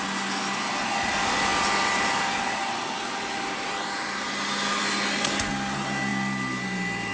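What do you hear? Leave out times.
Sanitaire commercial upright vacuum running on carpet: a steady motor whine over a low hum and rushing air.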